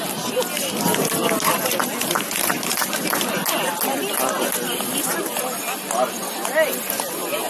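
Distant voices of players and onlookers calling out across an open soccer field. A run of a dozen or so sharp, irregular clicks or taps comes through in the middle.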